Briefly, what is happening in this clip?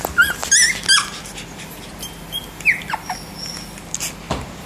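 17-day-old Shiba Inu puppies whimpering: short, high-pitched squeaks that fall in pitch. A few come singly early on.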